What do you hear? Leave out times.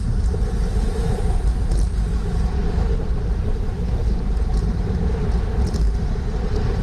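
Steady wind noise buffeting a GoPro's microphone on a racing bicycle at speed, with tyre and drivetrain noise underneath.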